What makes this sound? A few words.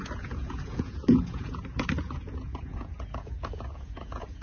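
bathing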